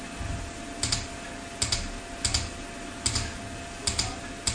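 A computer mouse clicking about six times at uneven intervals of roughly half a second to a second, each click with a soft low thud, over a faint steady electrical hum.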